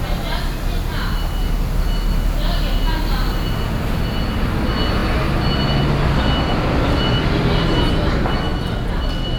Puli Bus Station, Nantou County - In the bus station hall
bus station, In the station hall
Nantou County, Taiwan